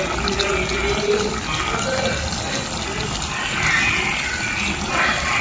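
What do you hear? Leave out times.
Catfish curry simmering in a pan, a steady bubbling with small pops.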